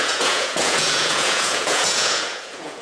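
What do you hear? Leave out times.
Steel swords and plate armour clashing as two armoured fighters trade blows and grapple. A few sharp metal hits come first.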